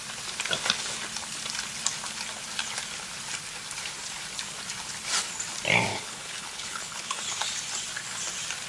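Wild hogs feeding: scattered small crackles and rustles of rooting through leaf litter, with one short, loud squeal from a hog about six seconds in.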